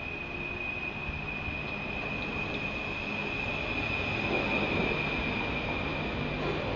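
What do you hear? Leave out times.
PKP Intercity ED160 (Stadler FLIRT) electric multiple unit pulling into a station platform.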